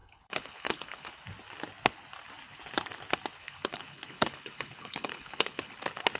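Rain falling steadily, with many sharp, irregular drips tapping over a constant hiss.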